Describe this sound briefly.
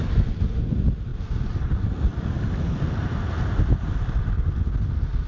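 Wind buffeting the microphone: loud, gusty rushing noise heavy in the low end, with a fainter hiss above it.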